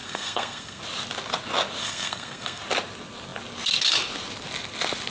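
A box cutter slicing through a plastic courier mailer, with short clicks and crinkling of the plastic as it is cut open, and one louder crackle about four seconds in.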